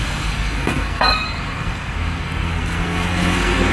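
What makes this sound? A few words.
vehicle engine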